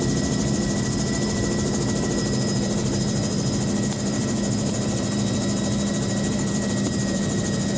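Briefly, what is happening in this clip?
Bell 206B3 JetRanger helicopter in flight, heard from inside the cabin with the doors removed: the steady beat of the rotor and transmission underneath a constant high turbine whine from its Allison 250 turboshaft, with loud wind rush, as it flies the approach to land.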